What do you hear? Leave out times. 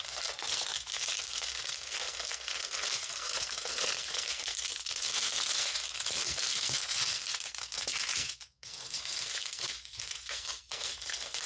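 Clear plastic packaging crinkling and rustling as a bag of diamond painting drills is handled and unwrapped, in uneven stretches broken by a few brief pauses.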